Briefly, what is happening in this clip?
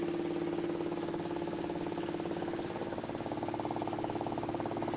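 Old 8-horsepower diesel engine running steadily, driving a rice mill that is milling rice: a continuous loud drone with a strong steady hum, shifting slightly a couple of times.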